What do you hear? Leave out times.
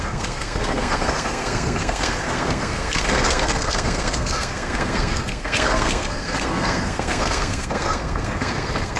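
Mountain bike descending a dirt and rock trail, heard from a camera on the rider: a steady rush of wind on the microphone and tyres rolling on dirt.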